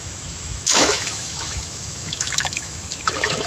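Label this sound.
paddle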